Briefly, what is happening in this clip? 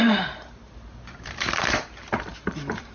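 Tarot cards being shuffled by hand.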